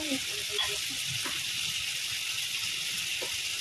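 Shallots, tomato and curry leaves frying in oil in a steel pot: a steady sizzle, with a light tap about a second in.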